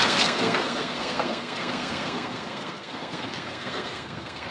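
Aluminum boat hull grinding over river gravel as it runs up onto a gravel bar: a loud scraping that sets in suddenly and slowly eases off.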